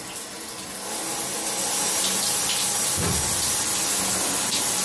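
Small clicks of a plastic propeller showerhead being twisted back onto its handle over running water. About half a second in, a steady hiss of water spraying from the showerhead takes over and holds.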